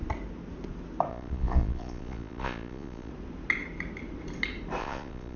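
Light, scattered knocks and taps of wooden toy pieces being handled: the plywood tiers and shape blocks of a wooden shape-sorter stacker bumping against each other.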